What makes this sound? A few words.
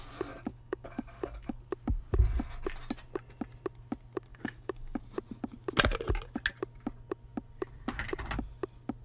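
pouring water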